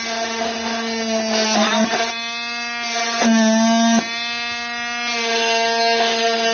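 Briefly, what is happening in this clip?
A mini rotary grinder with a wire brush hissing as it scours the painted aluminium of a drink can. After a short break the tool's motor runs with a steady high whine against a plastic bottle, getting louder and harsher in short bursts each time it is pressed in.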